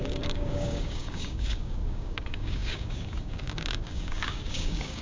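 Sections of a solid-bamboo fishing rod being handled and slotted together at their joints: light scattered clicks and rubbing of lacquered bamboo, over a steady low rumble.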